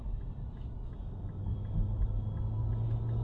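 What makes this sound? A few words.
car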